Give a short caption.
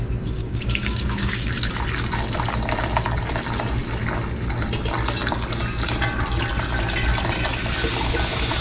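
Clam broth being poured through a paper-towel-lined strainer into a pot: a steady trickling stream of liquid.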